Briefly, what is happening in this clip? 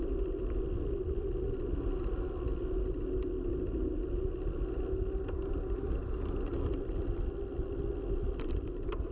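Mountain bike descending fast on asphalt: steady wind rush on the microphone with a tyre hum, and a few sharp clicks and knocks from the bike scattered through.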